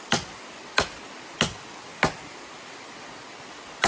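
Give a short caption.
A series of about a dozen sharp, dry knocks, each dying away quickly. A few scattered ones come first.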